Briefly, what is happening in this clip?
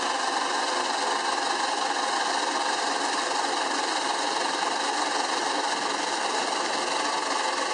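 Small Pence Bull Pup steam engine, a steam shovel swing engine, running steadily at speed with an even mechanical clatter.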